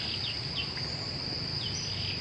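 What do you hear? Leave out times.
Steady high-pitched drone of insects.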